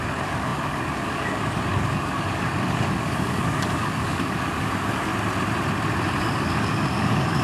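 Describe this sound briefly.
Diesel engines of John Deere tractors running steadily under load as they pull mounted reversible ploughs through stubble.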